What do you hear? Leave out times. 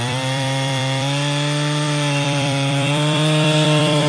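Husqvarna 395XP two-stroke chainsaw revving in short blips.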